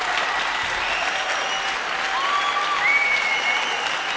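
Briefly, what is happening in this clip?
Concert-hall audience applauding steadily.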